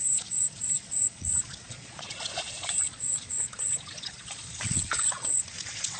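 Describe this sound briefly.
Hands groping and sloshing through shallow muddy water, with small trickles and splashes.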